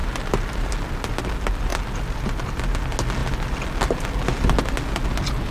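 Raindrops hitting a car's roof and windows, heard inside the cabin as scattered, irregular ticks over a low steady hum.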